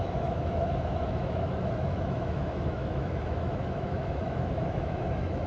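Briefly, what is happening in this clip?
Steady interior running noise of a Kaohsiung MRT Red Line train car in motion between stations, an even rumble that holds level throughout.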